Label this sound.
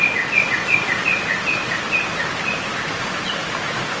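waves, bird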